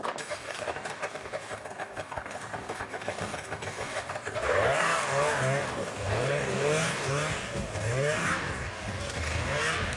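Snowmobile engine running, then from about four and a half seconds in revved up and let back down again and again, roughly once a second, as the machine is stuck in deep snow and the rider tries to power it out.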